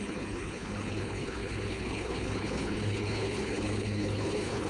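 Lawn mower engine running steadily nearby, an annoying droning hum that grows a little louder in the second half.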